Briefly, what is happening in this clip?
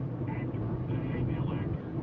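Steady low drone of a car driving, heard from inside the cabin, with indistinct speech going on over it.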